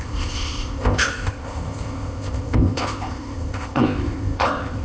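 Several sharp knocks and clicks spread over a few seconds, with some low rustling, as sheets of roofing and foil-foam insulation are handled and laid onto a balcony roof frame.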